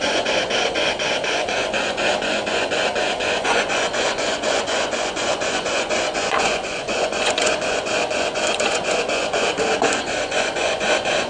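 Static from a spirit box, a handheld radio scanning rapidly through stations, played through a small external speaker. The hiss is chopped into a fast, even pulse several times a second as the radio steps from station to station, with a couple of brief clicks.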